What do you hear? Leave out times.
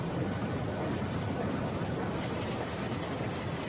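Stream log feeder for a bookbinding line running, its conveyor belts carrying overlapped paper signatures: a steady mechanical drone with a low, even hum.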